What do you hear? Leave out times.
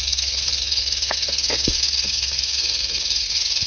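A snake's tail rattling in a steady, high-pitched buzz that goes on without a break, a defensive warning. A low hum runs underneath.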